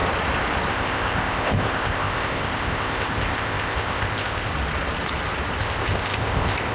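Diesel freight locomotive approaching slowly: a steady low engine rumble under a hiss, with one sharp click about one and a half seconds in and scattered light clicks in the second half.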